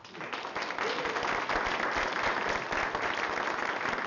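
Audience applauding: many people clapping, swelling over the first second and then holding steady.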